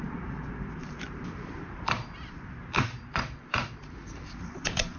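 Hammer tapping on the propeller of a Mercury 3.5 hp four-stroke outboard to knock it loose from the prop shaft and get at a suspected broken shear pin: a series of sharp knocks, irregularly spaced, starting about two seconds in.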